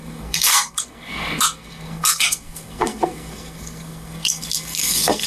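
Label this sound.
pouring liquid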